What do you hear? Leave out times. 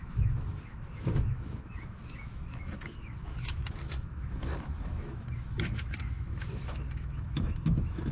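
Scattered clicks and light knocks of door parts and wiring connectors being handled, with a few dull thumps.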